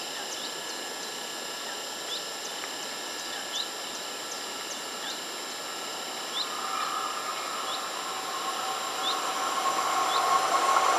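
A bird repeats a short chirp about once a second over quiet open-air background. From about halfway in, the approaching WESTbahn Stadler KISS double-deck electric train's hum comes in and grows steadily louder.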